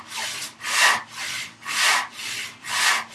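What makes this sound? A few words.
hand saw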